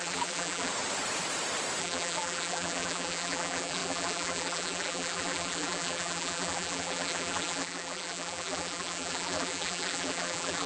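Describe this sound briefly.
Rushing mountain stream, water tumbling over rocks in small cascades, swollen with high water.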